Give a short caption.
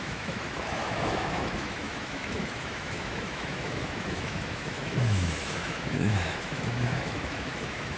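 Steady rain, an even hiss of drops on a surface, as a cozy cabin ambience bed. A few brief low sounds stand out above it.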